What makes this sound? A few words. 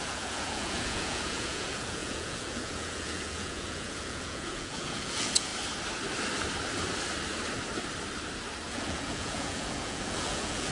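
ocean waves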